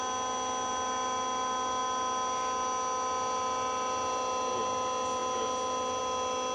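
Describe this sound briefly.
Servo hydraulic forging press running with a steady hum made of several held tones.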